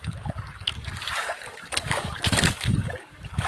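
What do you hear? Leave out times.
Water lapping and slapping irregularly against the hull of a wooden outrigger boat, with short knocks and splashes, and gusts of wind buffeting the microphone.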